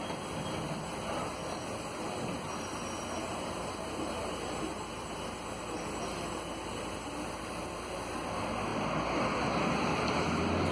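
Volvo B9SALF city bus under way, heard from a rear seat in the cabin: its Volvo D9A diesel engine running, with road noise and interior rattles. The low rumble gets louder about eight and a half seconds in.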